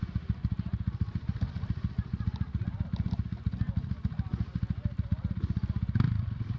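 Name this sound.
dirt bike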